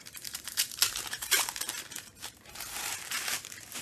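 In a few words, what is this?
foil wrapper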